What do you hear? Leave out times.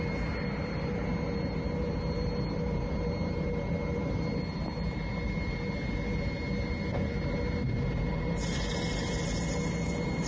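Mini CNC lathe running.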